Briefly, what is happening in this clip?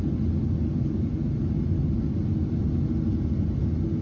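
Cabin noise inside a Boeing 777-200 on its descent to land: a steady, deep rumble of engines and airflow, with the flaps extended.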